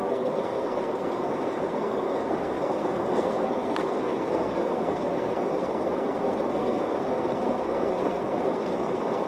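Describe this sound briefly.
Steady mechanical noise inside a city bus, its engine running.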